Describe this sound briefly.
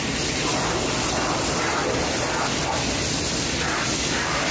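Water jetting from a hose onto a wet concrete stall floor, a steady hiss and splash.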